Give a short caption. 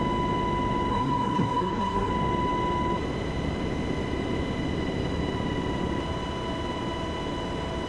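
UH-60 Black Hawk helicopter running.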